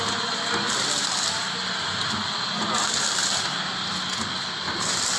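Automatic powder packing machine running steadily as it forms, fills and seals detergent sachets, a continuous mechanical clatter with a pattern that repeats every couple of seconds.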